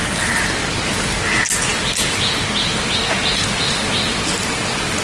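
Eating rice by hand, with two sharp mouth clicks about one and a half seconds in. Behind it, a faint run of about seven short, high chirps in quick succession.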